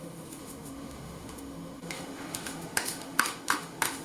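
A metal spoon clicking and scraping against a small plastic cup as chili paste is scooped out, in a quick irregular run of sharp clicks from about halfway through. A faint steady hum comes before them.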